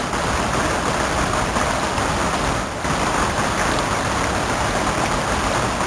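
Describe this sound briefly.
Shallow creek water running steadily through and around a small gold sluice box.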